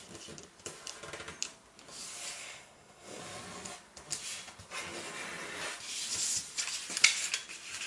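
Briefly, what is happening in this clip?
A sheet of origami paper being folded by hand: crisp paper rustles and many light ticks as it is handled, with a few longer sliding rustles as the creases are pressed flat against the table.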